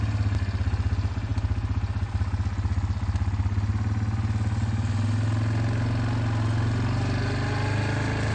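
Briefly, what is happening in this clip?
A small vehicle engine running steadily, its pitch rising and falling slightly.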